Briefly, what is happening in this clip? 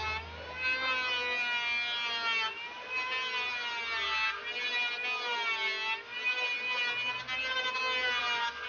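Electric hand planer running continuously as it shaves a solid wood door frame. Its steady whine dips and rises slightly in pitch with each pass as the cutter takes load.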